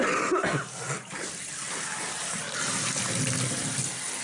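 Kitchen tap running into a stainless-steel sink as someone rinses at it, with a short cough just after the start.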